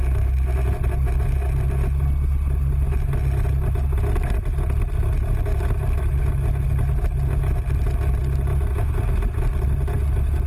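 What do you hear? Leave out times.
ATV engine running steadily while riding a dusty dirt trail, loud and close to the microphone with a heavy low rumble.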